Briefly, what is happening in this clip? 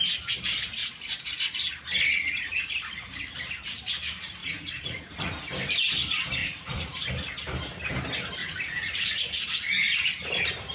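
Budgerigars chattering without pause: a busy warble of chirps and short sharp calls from several birds at once.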